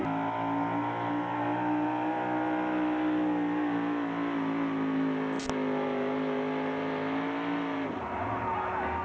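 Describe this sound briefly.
A supercharged pulling-truck engine runs under an announcer's voice on the public-address system.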